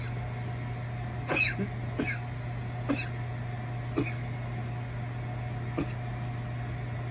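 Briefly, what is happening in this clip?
A person coughing again and again from bong smoke, in short sudden coughs that sometimes come in quick clusters, with throat clearing.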